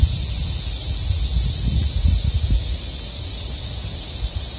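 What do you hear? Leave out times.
Air hissing steadily out of a car tyre's valve stem as a tool holds the valve pin down, deflating the tyre. Gusts of wind rumble on the microphone underneath.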